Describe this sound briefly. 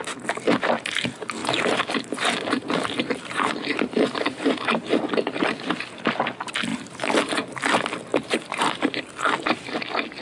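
Close-miked eating sounds of a person biting and chewing giant prawns, a dense run of crisp clicks and crackles.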